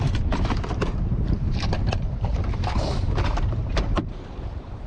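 Wind rumbling on the microphone aboard a small boat at sea, with a run of irregular sharp knocks and clatter from handling on board. It goes somewhat quieter after about four seconds.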